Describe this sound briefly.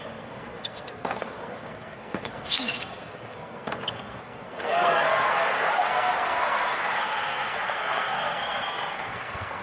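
A tennis ball is struck by rackets and bounces on a hard court in a short rally, a few sharp hits.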